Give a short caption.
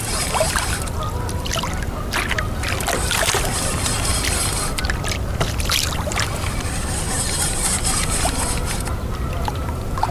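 Water sloshing and lapping against a kayak hull over a steady low rumble, with scattered splashes and knocks, as a hooked catfish is reeled in at the surface toward the boat.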